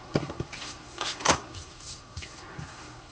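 Tarot cards being drawn and laid down on a cloth-covered table: a brief swish of a card sliding at the start, then several light card taps and clicks about a second apart.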